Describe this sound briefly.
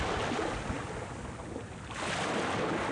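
Small waves lapping onto a sandy beach.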